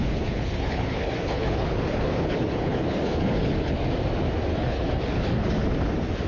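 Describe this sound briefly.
Wind buffeting the camera microphone in a steady low rumble, over rough sea surf breaking and washing over shore rocks.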